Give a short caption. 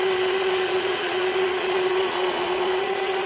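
Festool KS 120 sliding mitre saw running at full speed with its blade down in a wooden board, cutting a shallow groove.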